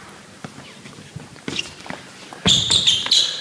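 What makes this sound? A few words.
shoe squeaks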